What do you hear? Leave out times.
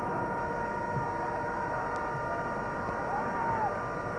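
Steady stadium crowd noise from the terraces during open play, heard through an old match broadcast.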